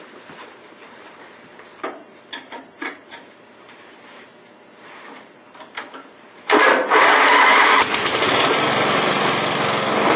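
Sears LT10 mower's 10 hp Briggs & Stratton engine starting suddenly about six and a half seconds in and running for about five seconds before dropping away near the end, after light clicks and taps of tools. It is a first start after sitting some fifteen years, and it runs rough and rich, needing carburetor work.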